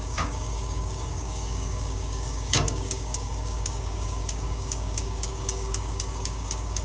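Propane tankless water heater's battery-powered spark igniter clicking about four times a second, a couple of single clicks first and the steady run starting about three seconds in. The burner does not light because no gas is being fed, a fault traced to nearly dead D-cell batteries.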